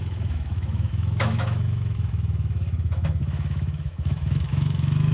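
Small motorbike engine idling with a steady, rapid low putter that grows a little louder near the end, with a few short knocks and clatters.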